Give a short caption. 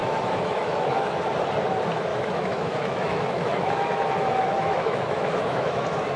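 Steady crowd noise from a baseball stadium's stands: a constant din of many voices, with a few single voices calling out above it.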